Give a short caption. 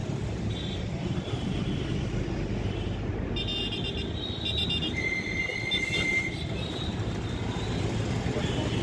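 Traffic noise heard from inside a moving bus.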